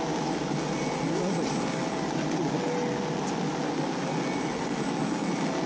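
Steady outdoor background noise with faint, indistinct voices.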